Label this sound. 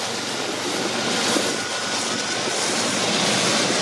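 locomotive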